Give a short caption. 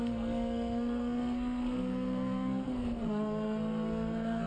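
A stock Honda B16A 1.6-litre DOHC VTEC four-cylinder in a Civic EG6, heard from inside the cabin at racing speed. The engine is held high in its rev range, its pitch dipping briefly and climbing again at each gear change, about half a dozen times.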